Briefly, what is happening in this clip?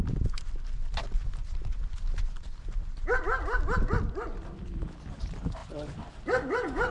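A dog giving short, high-pitched whining calls in quick runs of three to five, over and over.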